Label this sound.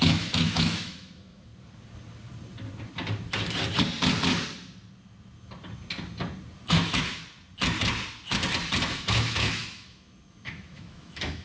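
impact driver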